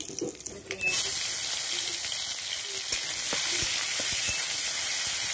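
Hot oil sizzling in an iron kadai as spices and pieces fry. The sizzle jumps up loud about half a second in as more goes into the oil. A metal spatula scrapes and knocks against the wok now and then.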